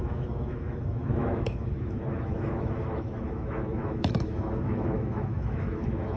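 Roundnet (Spikeball) ball in play: a light smack about a second in, then two sharp smacks a fraction of a second apart about four seconds in, as the ball is hit by hand and bounces off the net. Steady low outdoor noise underneath.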